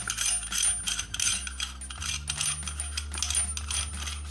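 Chrome basin waste fitting and its washers being handled, small metal parts clicking and clinking many times.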